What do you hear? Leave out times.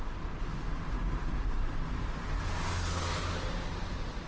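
Steady rain with a low traffic rumble.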